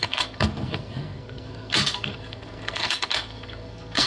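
Spring-loaded airsoft gun being cocked and fired, making several sharp snaps and clicks. The loudest comes about two seconds in, and a pair of clicks follows a second later.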